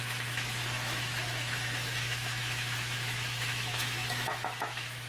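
Steady sizzling hiss of chicken searing in a skillet on the stove, over a low steady hum. A few short, sharp squelchy clicks come about four seconds in, as Dijon mustard is squeezed from its bottle into a plastic measuring spoon.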